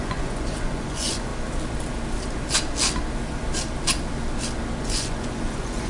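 Small handheld corn cutter scraping down an ear of fresh sweet corn, stripping off the kernels and the milky juice in a series of short, irregular rasping strokes.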